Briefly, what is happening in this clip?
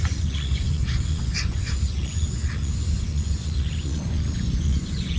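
Outdoor swamp ambience: a high, thin chirping call repeated at a regular pace without a break, with scattered short bird chirps and a steady low rumble of wind.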